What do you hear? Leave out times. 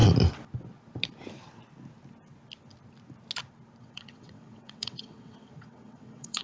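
Kissing.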